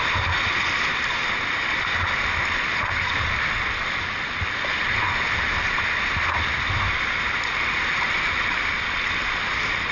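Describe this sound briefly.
Sea water lapping and splashing around a kayak: a steady wash of moving water with a few short sharp splashes or knocks now and then.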